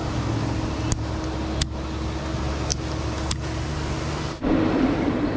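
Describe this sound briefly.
Steady wash of spraying water with a low motor hum from the pond's aerator fountains.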